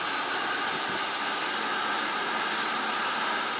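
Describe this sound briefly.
Boeing 777-300ER's GE90 turbofan engines running at taxi power: a steady jet whine with a high whistle over a constant hiss of jet blast, growing slightly louder as the aircraft turns away from the microphone.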